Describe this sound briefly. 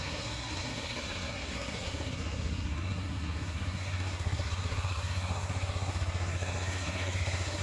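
BMW F650 Funduro's single-cylinder Rotax four-stroke engine idling steadily.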